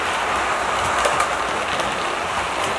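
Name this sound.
model train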